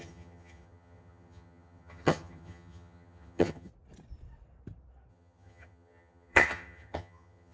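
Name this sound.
firewood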